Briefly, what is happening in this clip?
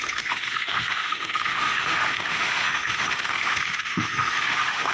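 Water streaming and trickling off the wire mesh of a fish trap as it is hauled up out of the river, with small splashes scattered through.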